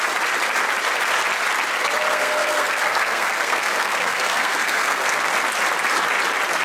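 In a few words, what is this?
audience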